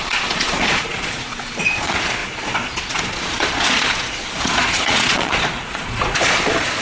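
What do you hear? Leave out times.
Plastic garbage bags rustling and crackling as hands rummage through them to sort out bottles, in a series of irregular crackles.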